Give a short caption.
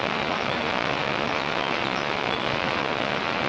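Mountain stream rushing over rocks and small cascades: a steady, unbroken water noise.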